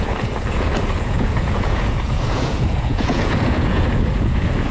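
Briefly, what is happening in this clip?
Wind buffeting the microphone over the rattle and tyre noise of a cross-country mountain bike riding rough trail, with scattered sharp clicks and knocks.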